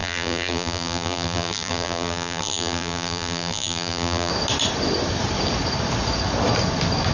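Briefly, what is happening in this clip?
Computer keyboard typing: scattered single keystrokes.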